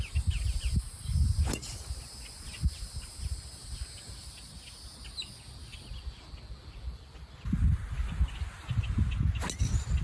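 Two golf tee shots: a club head striking the ball with a sharp crack about one and a half seconds in, and a second strike near the end.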